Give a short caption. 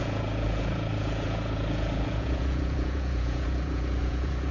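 Small petrol outboard motor running steadily under way.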